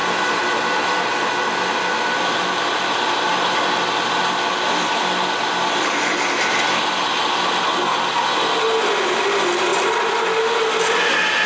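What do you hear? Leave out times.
Metal lathe running under power with a steady gear whine, machining a round metal bar.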